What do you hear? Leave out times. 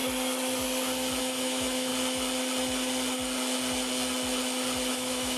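Countertop blender motor running steadily, emulsifying a citrus vinaigrette of lemon juice, orange juice and apple cider vinegar as olive oil is drizzled in through the lid.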